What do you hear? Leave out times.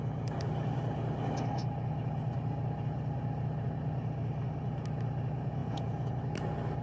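Freightliner Coronado truck's diesel engine running steadily, a constant low hum heard inside the cab, with a few faint clicks.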